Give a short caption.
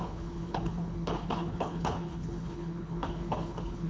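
Chalk writing on a blackboard.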